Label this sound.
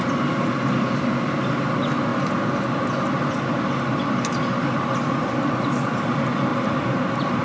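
rooster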